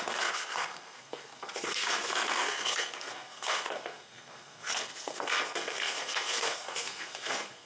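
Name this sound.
paper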